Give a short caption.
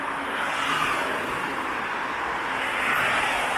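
Road traffic going by.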